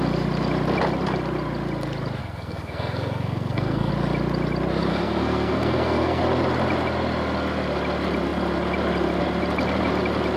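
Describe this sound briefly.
Motorcycle engine running under way.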